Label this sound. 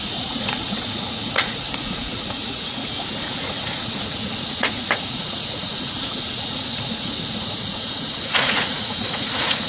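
twigs snapping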